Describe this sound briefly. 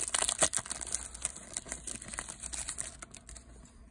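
Foil trading-card pack wrapper crinkling and tearing as it is pulled open by hand.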